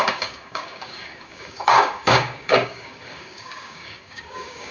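A few light knocks and taps of kitchen utensils, the loudest about two seconds in.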